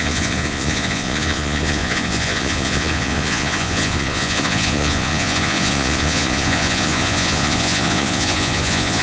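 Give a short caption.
Kubota DC70 rice combine harvester running as it cuts and threshes rice, a steady engine and machinery sound.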